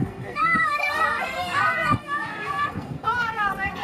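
Several children's voices calling out at once, high-pitched and overlapping, getting louder about half a second in.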